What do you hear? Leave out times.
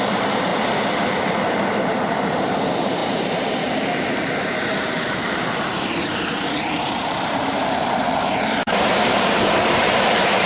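Twin-engine turboprop aircraft running.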